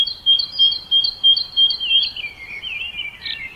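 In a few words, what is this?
songbird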